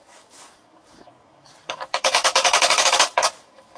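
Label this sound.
hand saw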